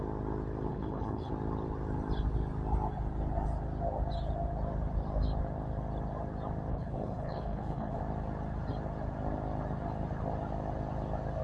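Cessna Caravan's PT6 turboprop idling on the ground: a steady hum with several steady tones that swells slightly a few seconds in.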